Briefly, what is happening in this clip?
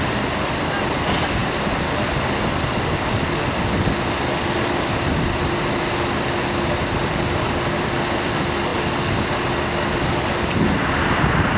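Steady noise of running vehicle engines, with a faint steady hum that comes and goes.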